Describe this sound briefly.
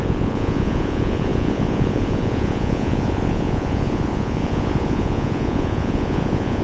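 Steady rush of river water spilling over a low stone dam and flowing past, an even unbroken noise.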